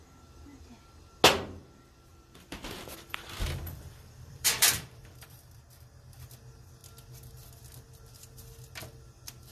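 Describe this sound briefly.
Metal spoon scraping and tapping as batter is scooped into small foil cups on a metal baking sheet.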